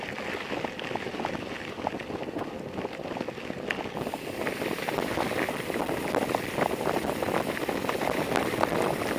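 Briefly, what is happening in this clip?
Bicycle tyres rolling over a gravel road: a steady crackling crunch with many small clicks and rattles.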